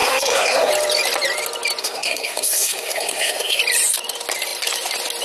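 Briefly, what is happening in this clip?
Scattered sharp clicks and rustling from work on a metal patio sofa frame: nylon webbing straps being pulled tight and a cordless drill being handled as the straps are screwed back in place.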